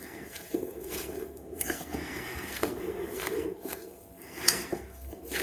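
A hand squeezing and mixing mashed boiled potato with peas, chopped capsicum, onion and green chilli in a glass bowl: faint, irregular squishing with small clicks, and a sharper click a little before the end.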